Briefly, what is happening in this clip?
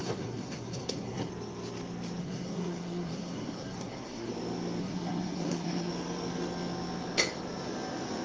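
Scattered sharp clicks and clinks at irregular intervals over a steady low hum.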